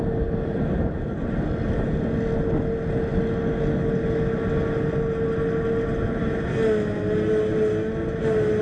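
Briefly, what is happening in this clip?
Claas Jaguar 840 self-propelled forage harvester running under load while picking up grass for silage.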